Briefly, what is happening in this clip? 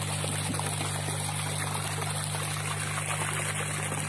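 Water pouring steadily from a pipe into a tarpaulin-lined fish tank and splashing on the agitated surface, with a steady low hum underneath.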